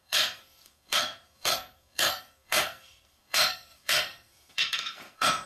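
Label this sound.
hammer on anvil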